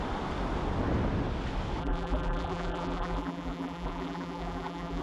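Ocean surf breaking and washing up a flat sandy beach, a loud steady wash of noise, with wind buffeting the microphone.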